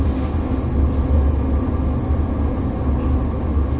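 Steady low hum with an even background noise of the room, no speech.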